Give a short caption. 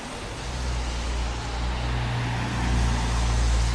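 A motor vehicle's engine passing close by.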